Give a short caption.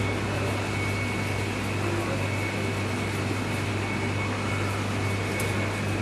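Steady low machine hum with a faint, steady high whine above it, typical of kitchen ventilation or refrigeration running.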